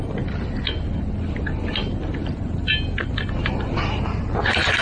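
Sparse faint clicks, about one a second, over a low steady background, then a louder burst of clicking and rattling near the end.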